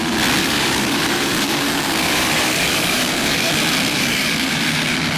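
A large pack of motocross bikes launching off the starting gate together at full throttle, their engines merging into one loud, steady drone that builds over the first half-second.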